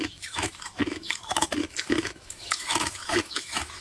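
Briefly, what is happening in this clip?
Crunching and chewing of frosty ice close to the microphone: a rapid run of crisp crackles and crunches as pieces are bitten off a block frozen in a plastic bottle and chewed.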